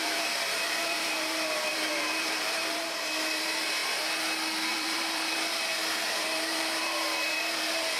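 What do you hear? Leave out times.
Vax Air Cordless upright vacuum cleaner running while pushed over carpet.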